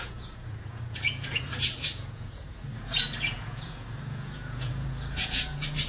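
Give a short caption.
Caged budgerigars and other small parrots chirping: a scatter of short, sharp high chirps.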